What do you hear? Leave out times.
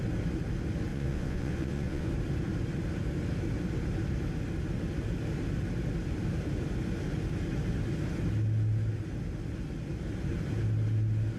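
Steady road and tyre noise from a car driving at highway speed on a wet road, heard from inside the cabin.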